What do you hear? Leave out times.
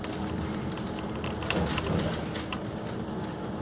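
Inside a moving bus on the highway: steady engine and road hum with a constant low drone, and loose fittings rattling in sharp clicks a few times.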